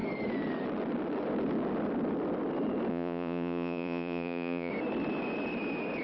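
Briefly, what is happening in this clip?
Air-raid sound.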